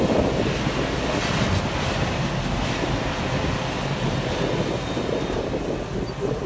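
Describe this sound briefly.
Liebherr 974 crawler excavator's diesel engine running steadily under load as it digs and swings.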